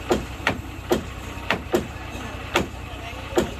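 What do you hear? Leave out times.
Irregular hammer blows on the timbers of a wooden cargo boat, about nine strikes, some in quick pairs, each with a short ring. A steady low engine hum runs underneath.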